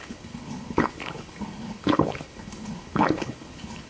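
Close-miked gulping as a person swallows tomato juice straight from a large glass jar. There are four big swallows at a steady pace of about one a second.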